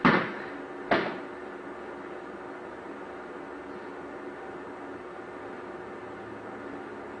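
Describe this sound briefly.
Padded sparring sticks striking each other in sharp, sudden hits.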